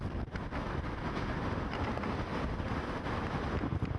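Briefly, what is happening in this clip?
Hurricane-force wind blowing steadily and loudly, buffeting the microphone, with small swells as gusts come through.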